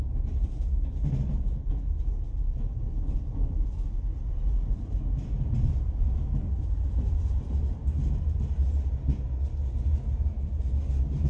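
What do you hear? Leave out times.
Tatra T3SU tram heard from inside the passenger car as it gets under way.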